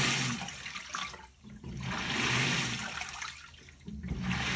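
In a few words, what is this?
washing machine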